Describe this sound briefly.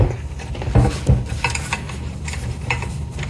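Handling noise from a Lamb (Ametek) central vacuum motor being turned over by hand: irregular clicks and knocks as its housing bumps and rattles against the plastic workbench.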